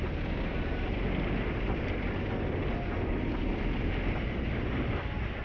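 Wind rushing over the bike-mounted camera's microphone as a mountain bike rolls fast down a hardpack dirt trail, with the tyres running over dry dirt underneath. The noise is loud and steady.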